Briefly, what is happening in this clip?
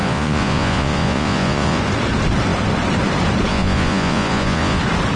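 Steady rushing wind.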